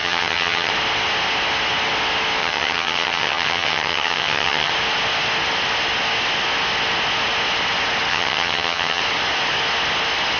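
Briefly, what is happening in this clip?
Hennessey Venom GT's twin-turbo V8 at full throttle, heard from inside the cabin.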